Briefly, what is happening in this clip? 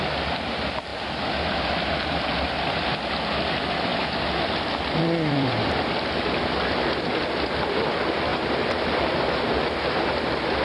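Creek water rushing steadily over rocks and a small cascade, a continuous loud wash.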